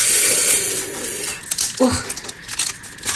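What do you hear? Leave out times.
Foil Pokémon booster pack wrapper crinkling and tearing as it is opened.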